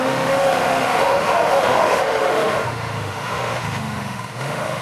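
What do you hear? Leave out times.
Off-road vehicle engines working up a rough, steep trail section.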